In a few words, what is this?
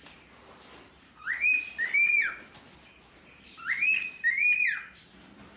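cockatiel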